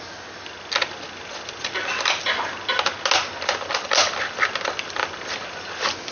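Irregular sharp clicks and ticks of a small screwdriver working screws into a laptop's plastic bottom cover, loudest around the middle.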